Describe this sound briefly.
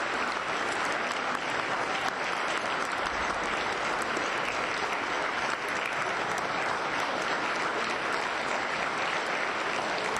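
Large audience applauding steadily, dense clapping that holds at the same level throughout.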